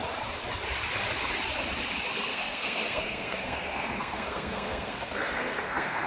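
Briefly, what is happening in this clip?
The Millomeris waterfall.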